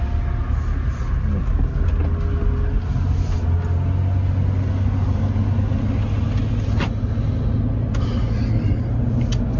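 Steady low rumble of engine and road noise inside a moving minivan's cabin, with a few brief sharp ticks in the second half.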